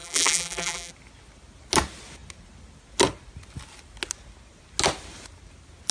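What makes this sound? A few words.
slime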